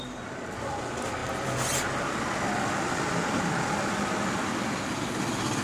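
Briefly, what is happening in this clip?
Steady background road-traffic noise.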